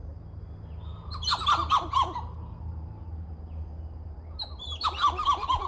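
Titi monkey (Callicebus) calling: two bursts of rapid, repeated short sweeping notes, the first about a second in and the second near the end, each lasting about a second.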